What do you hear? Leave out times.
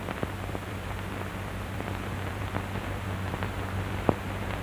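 Steady hiss and low hum of an old 1940s film soundtrack, with a few faint clicks of crackle.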